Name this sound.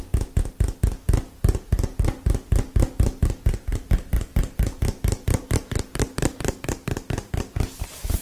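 box tapping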